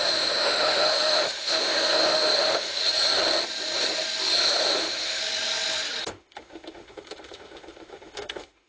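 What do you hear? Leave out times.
A turning tool cutting a spinning piece of carrot wood on a wood lathe: a continuous shearing hiss over the lathe's steady hum, broken by a few short gaps as the tool comes off the wood.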